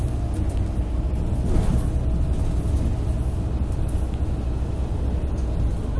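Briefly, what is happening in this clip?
Interior of a city bus.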